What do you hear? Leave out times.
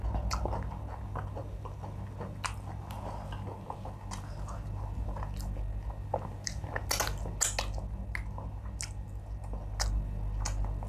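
Close-miked chewing and wet mouth smacks of a person eating wheat fufu and oha soup with fish by hand, with sharp clicks scattered throughout.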